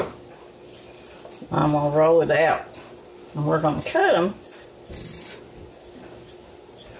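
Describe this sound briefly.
Hands folding and pressing soft biscuit dough on a floured board, mostly faint.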